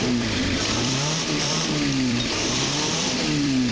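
A 4x4's engine revving up and dropping back several times, its pitch rising and falling about once a second.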